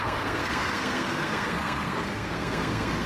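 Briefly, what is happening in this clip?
Road traffic running close by, very noisy.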